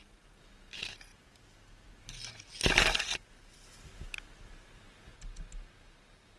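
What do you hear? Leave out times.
Conifer branches and needles scraping and rustling against a head-mounted camera as a climber pushes through the foliage, in several short bursts.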